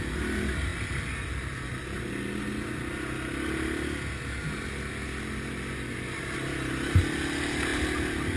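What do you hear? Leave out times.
Dual-sport motorcycle engine running along a dirt trail.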